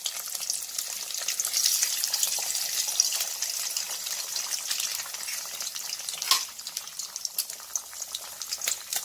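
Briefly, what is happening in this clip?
Eggs dropped into hot oil in a kadai, frying with a continuous crackling sizzle and spatter.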